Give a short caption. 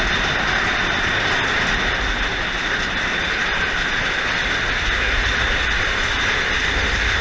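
Mine-train roller coaster cars rolling along their track, a steady rumble and hiss of the train running.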